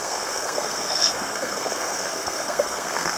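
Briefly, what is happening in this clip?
Mountain stream running over a shallow, stony riffle.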